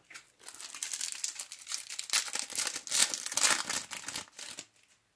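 Foil trading-card packet (a Panini sachet) crinkling and tearing as it is picked up and ripped open by hand, a dense run of crackling that stops about five seconds in.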